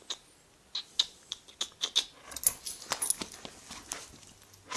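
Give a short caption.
Dog playing tug-of-war with a rope toy: irregular bursts of rustling, shaking and clicking, with the metal tags on its collar jingling.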